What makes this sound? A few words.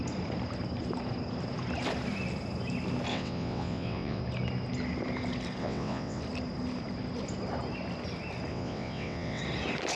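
river water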